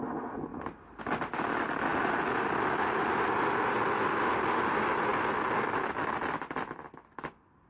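Gold crackling fountain firework spraying sparks with a steady hiss and dense crackling. It starts weaker, surges loud a little over half a second in, and dies away about six and a half seconds in with a last crack.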